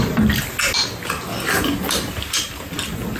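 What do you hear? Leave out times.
Eating sounds: slurping and chewing of brothy rice-cake soup, with spoons clicking against bowls in many short, uneven clicks.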